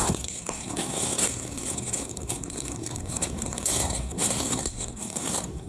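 Clear plastic packaging bags crinkling in irregular bursts as hard plastic parts are handled and lifted out of a box, with a few sharp clicks of plastic knocking on plastic.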